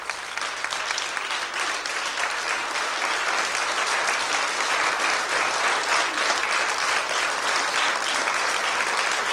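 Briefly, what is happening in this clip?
Audience applauding in a hall.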